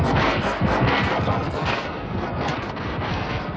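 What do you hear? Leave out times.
Dense, continuous gunfire.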